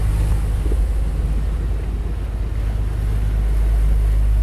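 Steady low engine rumble mixed with wind buffeting the microphone, with no single event standing out.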